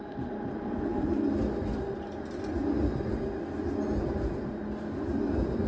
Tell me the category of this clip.
Sound effects > Vehicles